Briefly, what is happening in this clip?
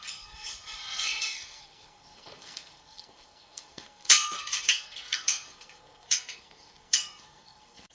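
Steel pallet fork tines, frame and securing chain clanking and rattling as they are handled, in several bursts of sharp metal clangs.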